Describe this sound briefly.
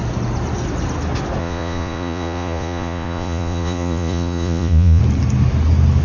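Vehicle engine running, in short clips cut together.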